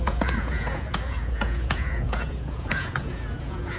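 Large knife cutting a tuna fillet on a wooden log chopping block: sharp, irregular knocks as the blade strikes the wood, about two or three a second.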